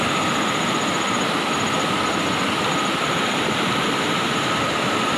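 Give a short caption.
Rushing water of a rocky river's rapids, a loud steady roar close to the microphone.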